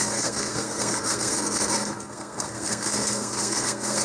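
Irregular rustling and scraping, like hands handling paper or materials out of sight, over a steady low electrical hum.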